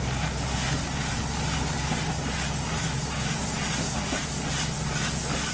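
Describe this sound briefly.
Narrow-gauge steam locomotive running slowly.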